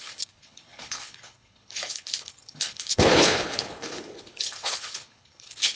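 Footsteps crunching and scuffing over debris on the floor of a derelict railway carriage, with a loud thump about three seconds in.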